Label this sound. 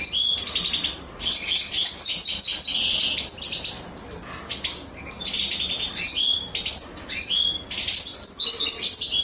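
goldfinch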